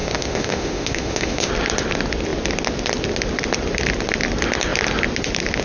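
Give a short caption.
Wood campfire crackling and popping densely.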